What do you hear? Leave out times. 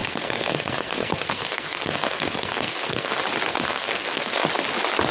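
Steady rain falling on vegetation and the ground, with many individual drops ticking close by.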